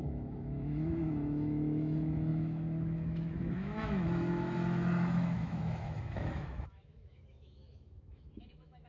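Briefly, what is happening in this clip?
Rally cars at full throttle on a gravel stage, engines revving and climbing in pitch through the gears as they come past, in three separate runs.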